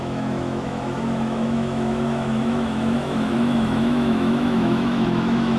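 Pickup truck's engine running hard under load while it pulls a weight-transfer sled in a truck pull. It holds a steady pitch with a slight wobble and gets louder toward the end.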